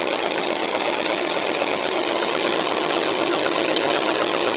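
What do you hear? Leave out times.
Toyota Super Jeans J34 domestic sewing machine running at a steady speed, stitching through soft leather of about 6 ounces with a rapid, even needle rhythm.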